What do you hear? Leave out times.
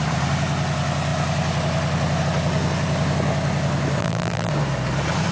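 Rock bouncer buggy's engine running and revving up and down with the throttle as it crawls over boulders.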